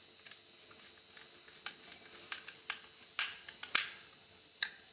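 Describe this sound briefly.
Screwdriver working the screws of a modular fan regulator and socket plate on a small box: irregular sharp clicks and short scrapes of metal on the screw heads and plastic.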